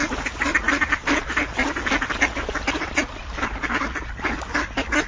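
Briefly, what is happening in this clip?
Ducks quacking continuously, many calls overlapping in a steady, busy chorus.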